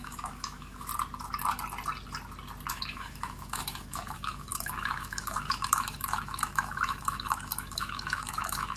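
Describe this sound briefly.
Small tabletop waterfall fountain made from a broken vase, running: water trickling and pattering steadily from several spouts into the foamy basin below, over a faint steady low hum.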